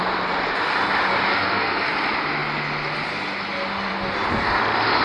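Sea waves breaking and washing up a sandy beach: a steady rush of surf that swells toward the end as a wave breaks.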